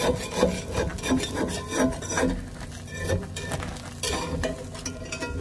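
Metal spatula scraping around the inside edge of a cast iron skillet, loosening the crispy crust of a pan pizza: a run of short rasping scrapes, quieter for a moment in the middle.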